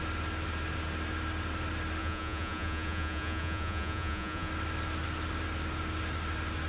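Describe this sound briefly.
Single-engine piston aircraft (Embraer EMB-712 Tupi, four-cylinder Lycoming) in flight: engine and propeller drone steadily inside the cabin, with a strong low hum and even noise on top.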